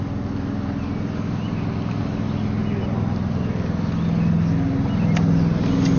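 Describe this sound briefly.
A boat motor running steadily and growing slowly louder.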